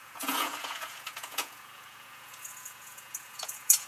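Spoon scooping gritty potting mix of horticultural grit, sharp sand and small pebbles and tipping it into a small pot: a scraping rustle about half a second in, then scattered light clicks of stones, with a sharper click near the end.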